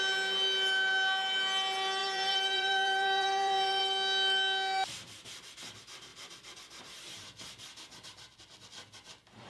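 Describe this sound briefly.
Router in a router table running with a high, steady whine while it chamfers the edge of a glued-up maple panel.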